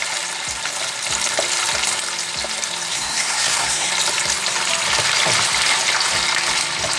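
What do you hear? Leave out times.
Chicken pieces and freshly added chopped onions sizzling in hot oil in a cast-iron casserole, a steady frying hiss with many small crackling pops of spattering fat.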